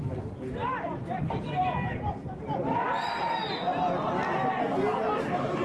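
Men's voices calling and shouting over one another at an outdoor football match, with one loud drawn-out shout about two and a half seconds in.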